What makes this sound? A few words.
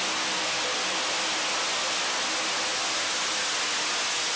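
pulling truck engine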